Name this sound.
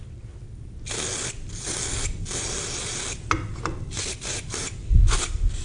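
aerosol spray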